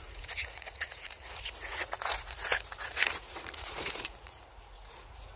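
Plastic greenhouse film crinkling and rustling as it is handled: irregular crackles, busiest in the middle and dying down after about four and a half seconds.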